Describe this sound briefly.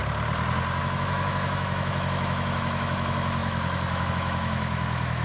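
Case 580K backhoe's four-cylinder diesel engine running, its speed rising and dropping back several times. A single sharp click comes late on.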